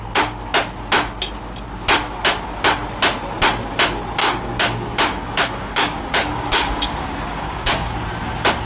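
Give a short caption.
Hand hammer striking a red-hot rebar blade on a cylindrical steel post anvil. First come five widely spaced blows.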